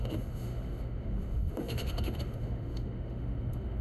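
A metal scratcher coin scraping the coating off a scratch-off lottery ticket, in short rough strokes with an occasional sharp tick.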